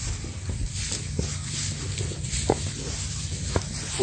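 Sheep jostling close around a person on grass: faint rustling and a few light ticks over a low steady rumble.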